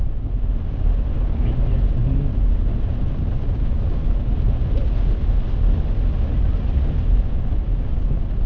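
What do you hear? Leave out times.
Steady noise inside a car driving through heavy rain: rain on the roof and windshield, and tyres on the wet road, with a strong low rumble.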